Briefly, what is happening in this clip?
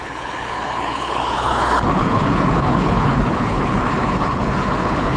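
Car driving, with road and wind noise heard from inside the car.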